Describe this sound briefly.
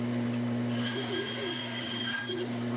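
Benchtop bandsaw running with a steady hum while its blade cuts a small wooden lure body, the blade biting into the wood in three separate passes.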